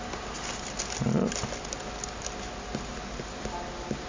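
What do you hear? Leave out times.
Light, irregular taps of fingertips on an iPad's glass touchscreen.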